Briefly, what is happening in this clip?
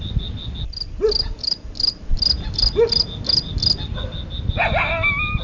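Insects trilling in forest.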